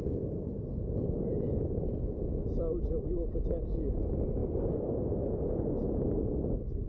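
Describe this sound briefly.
Steady rushing wind buffeting the microphone of a camera on a moving e-bike, a dense low rumble that holds throughout.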